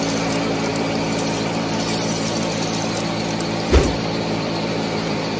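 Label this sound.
thresher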